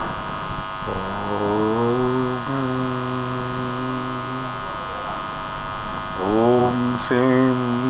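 A man's voice chanting in long, low held notes, each sliding up into its pitch: one from about a second in lasting nearly four seconds, and a second starting near the end. It is the opening of a Sanskrit mantra recitation.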